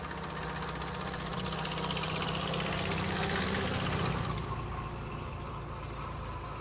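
1928 Ford Model A's flathead four-cylinder engine running as the car drives past, with rapid, even firing pulses. It grows louder to a peak about three and a half seconds in, then fades as the car moves away.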